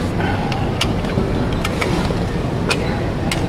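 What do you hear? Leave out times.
A handful of faint, irregular clicks and taps from handling a compression tester: its hose fitting being screwed into the spark plug hole of the motorcycle's cylinder head and the gauge being picked up.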